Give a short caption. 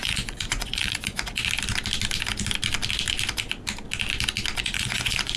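Continuous typing on a TGR x Linworks Dolice mechanical keyboard with an aluminium full plate, GMK doubleshot ABS keycaps and lubed Hirose-made Cherry MX Orange switches. A dense stream of keystroke clacks, broken now and then by brief pauses.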